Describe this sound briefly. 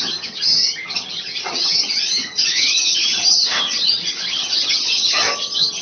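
Many small cage birds chirping and twittering, a dense and continuous chorus with no pause. A faint steady hum runs underneath.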